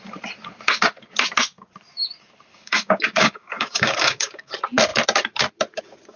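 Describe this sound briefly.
Stampin' Up die-cutting machine with a plate sandwich being cranked through it: irregular sharp clicks and clacks of the plates and machine.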